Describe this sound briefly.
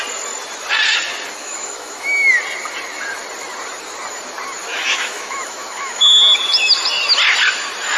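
Small birds chirping and calling: short high chirps and gliding whistles.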